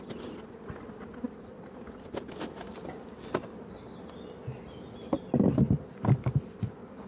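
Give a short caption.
Honeybees buzzing around an open hive, broken by scattered knocks and rustles as the hive is closed up with a foil insulation sheet.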